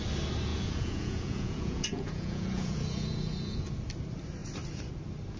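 Steady low rumble of road traffic, with a few brief sharp clicks.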